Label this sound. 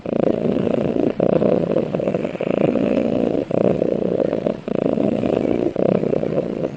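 cat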